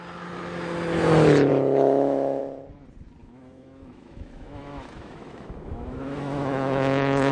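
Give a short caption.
Rally cars passing one after another at speed on a gravel stage, about five passes. Each engine note climbs hard as the car approaches and drops away as it passes, over the rush of tyres and thrown gravel.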